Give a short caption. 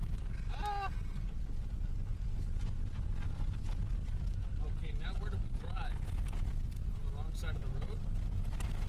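Loud low rumble of a car driving on a wet gravel road, heard from inside the cabin.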